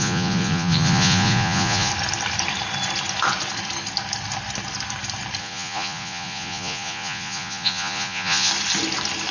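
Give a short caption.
Stuffed bitter gourds frying in a little hot oil in an aluminium kadhai: a quiet, steady sizzle and crackle.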